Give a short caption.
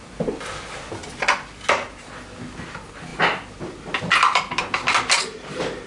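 A shotgun forend being wiped down with a cloth and handled: soft rubbing with scattered light clicks and knocks of wood and metal.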